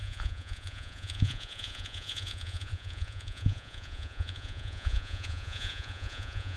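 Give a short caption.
Drift trikes rolling and sliding downhill on asphalt on their hard plastic rear sleeves: a steady hiss that grows louder as speed builds, over low wind rumble on the microphone. A few sharp knocks and clicks stand out.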